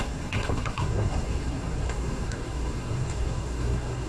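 Computer keyboard and mouse clicks: a quick cluster of keystrokes in the first second, then a few single clicks spaced apart, over a faint steady hum.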